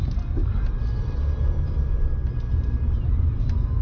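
A car in motion, heard from inside the cabin: a steady low rumble of engine and road noise.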